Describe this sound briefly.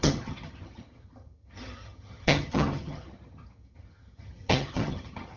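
Punches landing on a freestanding BOB striking dummy (body-opponent bag).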